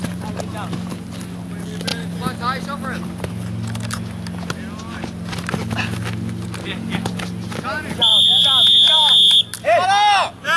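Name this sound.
whistle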